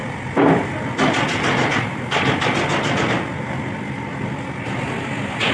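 Engine parts being handled on a workbench: a single sharp metal clank about half a second in, then stretches of scraping and rustling, over a steady low hum.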